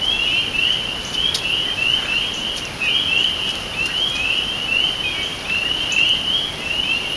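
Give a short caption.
Chorus of many frogs calling together, a dense, continuous mass of short, high-pitched calls overlapping one another.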